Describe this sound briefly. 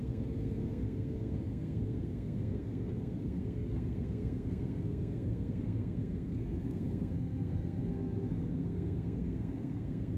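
Steady cabin noise inside an Airbus A320 airliner in flight: the low, even rush of airflow and jet engines, with a faint steady hum above it.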